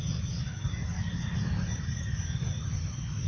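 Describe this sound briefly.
Outdoor ambience: wind rumbling unevenly on the microphone.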